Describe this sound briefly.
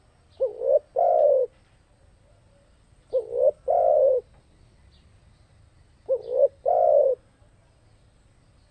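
Spotted dove (tekukur) cooing.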